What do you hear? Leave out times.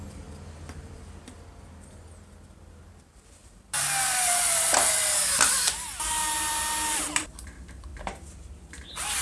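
Small electric screwdriver running in short bursts, driving the screws that hold the handle housing of a Hitachi rotary hammer drill together. In one burst the motor whine falls in pitch as the screw tightens.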